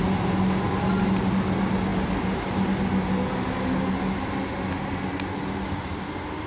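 Comeng electric suburban train pulling out of the platform, its motors humming steadily and fading as it draws away. A single sharp click about five seconds in.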